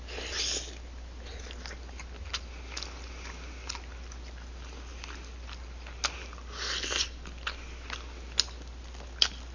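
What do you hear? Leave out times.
Close-up eating sounds: a person biting and chewing barbecued pig's trotter (jokbal) off the bone, with many short wet clicks and smacks and a few longer, louder bites.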